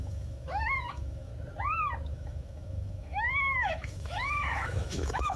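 Newborn kitten mewing: four short, high-pitched mews, each rising then falling, about one a second. A sharp click near the end.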